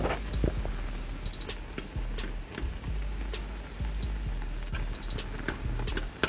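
Metal fork clicking irregularly against a pot while ramen noodles are stirred in water, over a faint low hum.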